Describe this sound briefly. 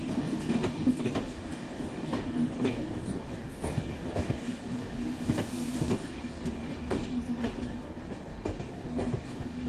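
Irish Rail Enterprise passenger train rolling slowly past on arrival, its wheels clicking over rail joints and pointwork, under a steady low hum.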